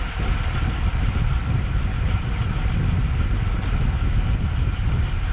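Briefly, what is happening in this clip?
Wind buffeting an action-camera microphone over road and tyre noise from a road bike at race speed: a steady, loud low rumble with a faint steady hum above it.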